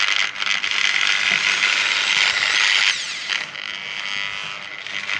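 Cordless drill running with its housing opened, the exposed brushed motor and gearbox giving a steady mechanical noise that drops somewhat about halfway through.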